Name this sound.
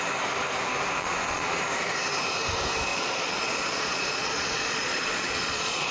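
hair dryer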